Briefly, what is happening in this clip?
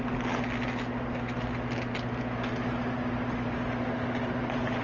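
Packaging of a diamond painting kit being handled.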